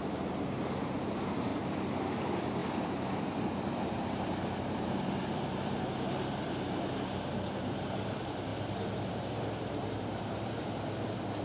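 Sightseeing boat passing close and pulling away, its engine a steady low hum under the rush of its propeller wash churning the water, with some wind on the microphone.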